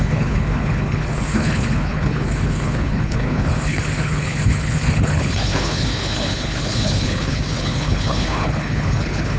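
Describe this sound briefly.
Heavy diesel engine of a large mobile crane running steadily while it holds a concrete bridge beam aloft.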